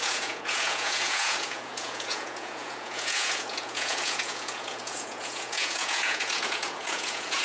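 Clear protective plastic film being peeled off a PC case side panel and crinkling in the hands, a run of irregular crackles with several louder bursts.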